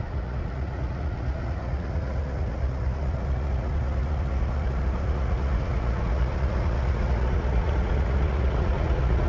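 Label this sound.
truck engine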